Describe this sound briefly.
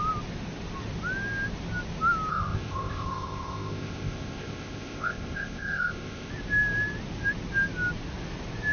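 Whistling: a long, tune-like run of short notes that slide up and down.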